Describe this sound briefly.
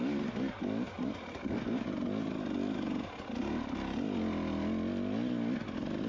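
Dirt bike engine running under load on a trail ride, its revs rising and falling continually with the throttle.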